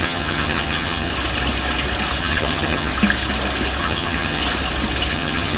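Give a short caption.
Water running and trickling steadily into a koi pond.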